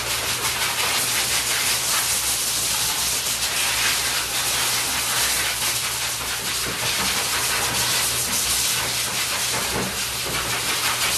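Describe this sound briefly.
Hose-type pet blow dryer blasting a loud, steady hiss of air through its nozzle onto a puppy's coat, the rush shifting a little as the nozzle is moved over the dog, with a faint low hum from the dryer's motor underneath.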